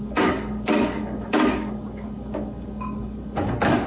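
A few short clunks and knocks of kitchenware being handled: three in the first two seconds and another near the end. A low steady hum runs underneath.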